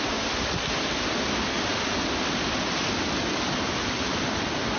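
Sea surf breaking and washing onto a sandy beach, a steady rush of waves, with a short low thump from wind on the microphone about a second in.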